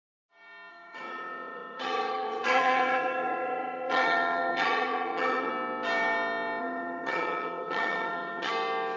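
Tower bells ringing a slow sequence of struck notes, about one a second, each ringing on into the next. They come in out of silence just under half a second in.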